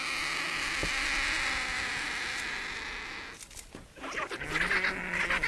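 A group of Indian vultures feeding on a carcass and squabbling. A steady hissing rush comes first. From about three and a half seconds in there are clicks and harsh, pitched calls as the birds get aggressive with each other.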